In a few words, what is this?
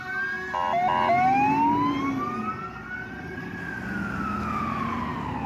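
fire engine siren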